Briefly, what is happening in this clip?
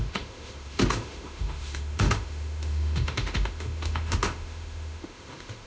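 Computer keyboard typing: irregular runs of keystrokes broken by short pauses.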